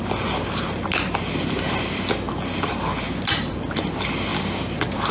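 A man chewing a mouthful of pizza with his mouth closed: faint, with scattered mouth clicks, a sharper one a little over half a second in and the loudest about three seconds in.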